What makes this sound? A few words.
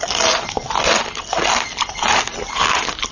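chewing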